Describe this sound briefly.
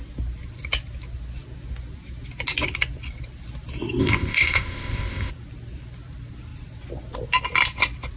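Scattered small metallic clicks and taps from a North American Arms .22 mini-revolver and its metal belt-buckle holder being handled, some in quick clusters.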